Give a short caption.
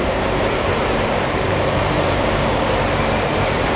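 Steady running noise of a water heater tank enamel coating line's machinery: a dense, even whirr with a low hum underneath.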